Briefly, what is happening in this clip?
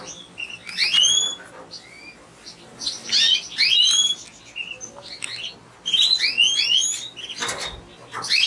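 European goldfinch twittering: a run of short, bright notes, each sliding downward, repeated in quick bursts with brief pauses throughout.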